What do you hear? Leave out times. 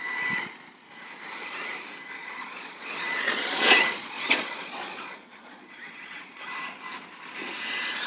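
Electric radio-controlled cars, an Associated SC10 4x4 short-course truck and a Durango DEX410 buggy, driving laps on an artificial-turf track: a whining motor and drivetrain sound that rises and falls as they accelerate and brake. Several short knocks come from the cars hitting the track.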